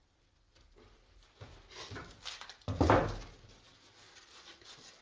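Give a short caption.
Wood being handled and worked on a guitar soundboard joining jig: wooden blocks and wedges scraping, rubbing and knocking against the boards and bench as the binding cord is drawn tight, in a long run of irregular scrapes and knocks.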